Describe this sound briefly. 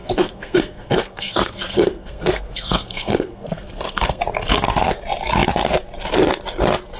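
Crushed ice being bitten and chewed close to a clip-on microphone.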